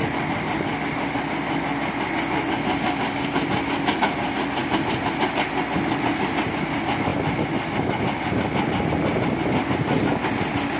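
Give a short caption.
Caterpillar backhoe loader's diesel engine running steadily under load, driving a crusher bucket on the front loader arm that is breaking stone into gravel, with a constant stream of small crunching knocks from the stone.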